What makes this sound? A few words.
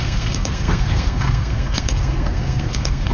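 computer mouse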